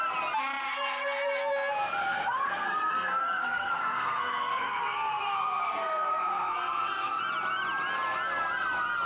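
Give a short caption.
Sirens of several fire engines sounding together: slow rising and falling wails overlapping with fast yelps.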